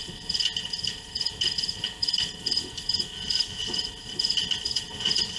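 Crickets chirping: a steady run of short, high, repeated chirps.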